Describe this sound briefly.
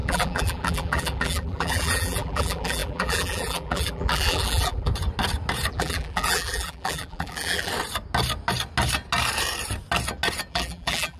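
Steel pointing trowel scraping and smoothing pointing compound along the ridge capping of a tiled roof, in a quick run of short repeated strokes.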